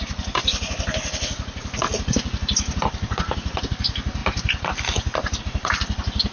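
Metal spoon scraping and tapping against a plate and a steel wok as chopped onion and garlic are pushed into the hot pan: irregular sharp clicks and knocks, with a brief hiss about a second in.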